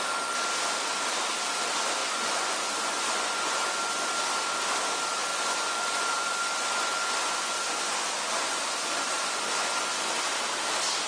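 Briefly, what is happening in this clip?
Automatic tunnel car wash running: water jets spraying over a car body and rotating brushes scrubbing, giving a steady rushing hiss.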